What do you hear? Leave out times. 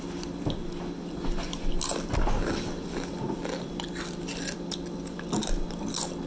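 A person chewing and crunching snack food close to the microphone, in irregular bites with a few louder crunches, over a steady low hum.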